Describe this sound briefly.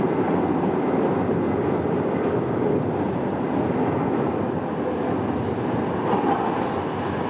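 Budapest Metro Line 1 yellow train running through a station: a steady wheel-on-rail running noise with a few clicks over the rail joints.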